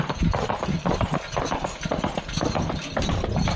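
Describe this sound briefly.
Hoofbeats of a team of Belgian draft horses walking on an asphalt road while pulling a loaded log wagon: a steady, irregular clip-clop of many sharp hoof strikes.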